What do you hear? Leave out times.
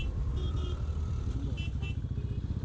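Motorcycle engine idling steadily.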